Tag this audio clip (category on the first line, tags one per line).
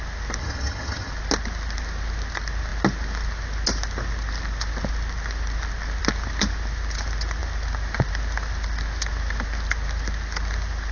Soundscapes > Nature
field-recording
natural-soundscape
nature
raspberry-pi
soundscape